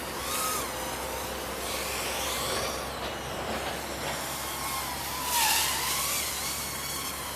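Micro brushless FPV quadcopter's motors and propellers whining at a distance, the thin tone rising and falling in pitch as the throttle changes. It swells briefly about five seconds in.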